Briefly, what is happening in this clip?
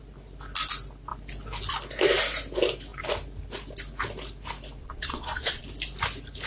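Person chewing a mouthful of rice, greens and potato curry eaten by hand: faint, irregular soft clicks and short bursts.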